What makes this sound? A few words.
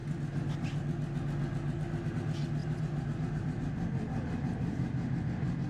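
car engine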